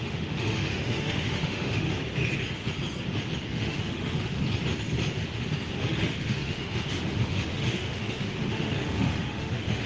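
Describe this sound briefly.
Freight train of covered goods wagons rolling past at close range, wheels clattering over the rails.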